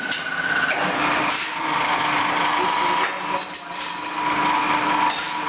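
Roller straightening machine of a sheet-metal cut-to-length line running as a metal strip is drawn through its rollers: a steady whine and hum over a loud mechanical rush, dipping briefly about three and a half seconds in.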